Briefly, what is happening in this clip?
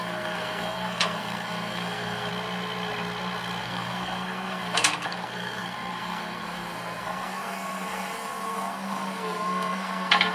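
Hitachi EX120 hydraulic excavator's diesel engine running steadily under load while digging and dumping soil. A whine above the engine note shifts in pitch as the arm and bucket move, and there are about six sharp knocks.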